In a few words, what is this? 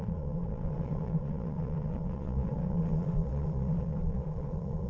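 wind noise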